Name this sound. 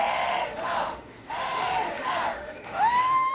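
crowd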